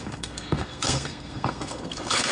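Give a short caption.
Scissors and fingers working at the packing tape on a cardboard mailing box.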